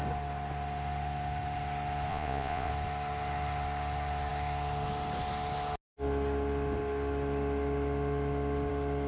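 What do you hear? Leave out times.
A small boat's outboard motor running steadily at cruising speed, with water rushing along the hull.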